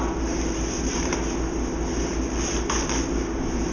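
Steady low hum of room background noise, with two faint, soft rustles about a second and three seconds in as a compression sock is worked onto a foot.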